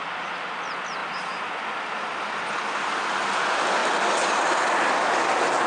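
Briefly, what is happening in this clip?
Airbus A330-300 jet engines running during the landing rollout.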